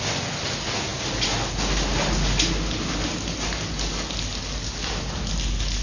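Water falling and splashing down a concrete sewer overflow shaft: a steady, rain-like rushing, with a deeper rumble joining about a second in.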